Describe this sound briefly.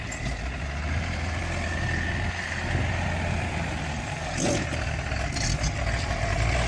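Engine of a wheeled highway pile driver running steadily as the machine drives about.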